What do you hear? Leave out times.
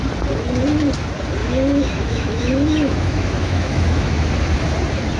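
Pigeon cooing.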